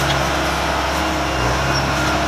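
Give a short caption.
Diesel engine of a tracked crawler loader running steadily under load as it pushes over and clears trees.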